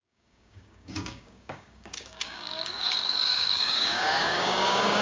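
A few sharp clicks and knocks, then a heat gun switches on about three seconds in and blows steadily onto a phone's glass back, with a brief rising whine as its fan gets going.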